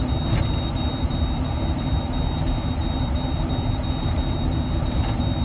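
Steady low rumble of a truck's engine and tyres heard from inside the cab while driving at speed.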